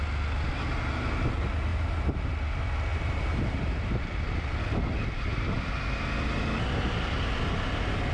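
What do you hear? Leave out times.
Motorcycle engine running steadily under way at about 60–70 km/h, its pitch drifting slowly up and down as the speed changes, with wind rushing over the microphone.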